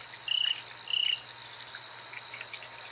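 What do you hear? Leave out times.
Night insect chorus of crickets: a steady high trill throughout.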